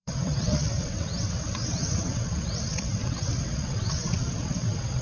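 Forest insect chorus: a steady high buzzing with short rising chirps repeating every second or so, over a low background rumble. The sound drops out briefly right at the start.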